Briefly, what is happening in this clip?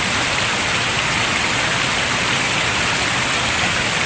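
Steady rain falling: an even hiss with nothing standing out from it.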